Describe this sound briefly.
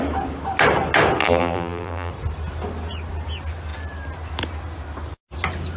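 A series of sharp knocks, like blows on wood or metal: seven strikes in two quick groups, each ringing briefly. Faint short bird chirps follow.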